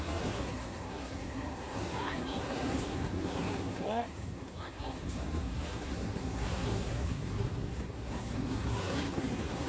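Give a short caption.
Double-stack intermodal freight cars rolling past close by: a steady rumble and clatter of steel wheels on rail.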